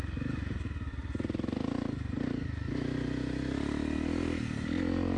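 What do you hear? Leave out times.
Honda CRF250 Rally's single-cylinder four-stroke engine, fitted with an aftermarket FMF PowerCore 4 exhaust, riding slowly along a dirt trail.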